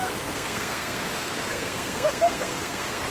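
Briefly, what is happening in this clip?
Shaki waterfall's cascades pouring down a rock face.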